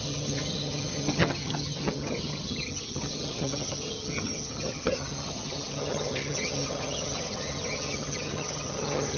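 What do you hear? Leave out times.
A few sharp knocks on a wooden boat's deck and hull as people step aboard, over steady outdoor background noise.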